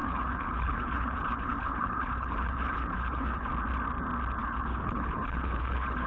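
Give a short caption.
Wheels of a downhill gravity-racing board rolling fast on wet asphalt, with wind rushing over the microphone: a steady, loud roar over a low rumble.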